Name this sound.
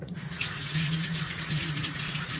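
water tap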